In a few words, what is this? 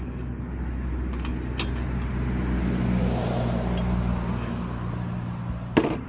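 vehicle engine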